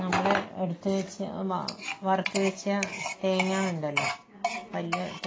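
A metal spoon stirring and scraping inside a steel vessel of thick unniyappam rice-and-jaggery batter. Each stroke against the metal gives a short squeaky, ringing tone, in a quick repeated series.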